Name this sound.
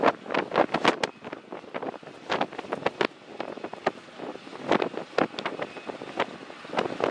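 wind noise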